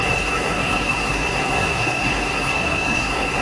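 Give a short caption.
Pen-turning lathe running steadily at speed, a constant motor hum with a high steady whine, during the CA glue finishing of the holly pen blanks.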